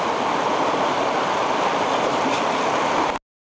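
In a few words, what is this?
river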